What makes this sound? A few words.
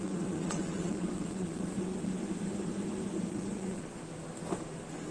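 fan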